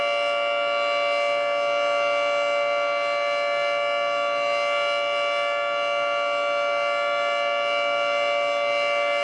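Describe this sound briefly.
Federal Signal 3T22A three-tone outdoor warning siren sounding its full alert signal: a loud chord of several tones held steady, with no rise or fall in pitch.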